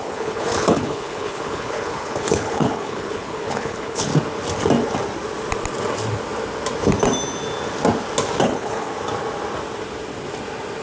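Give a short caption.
Ground beef, cabbage and onion sizzling steadily in a stainless steel Instant Pot insert on sauté mode. A spatula scrapes and knocks against the pot in irregular strokes as the vegetables are stirred through.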